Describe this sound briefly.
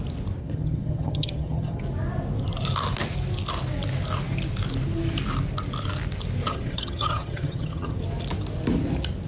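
Chewing and crunching of crispy battered fried cabbage: irregular crisp crunches.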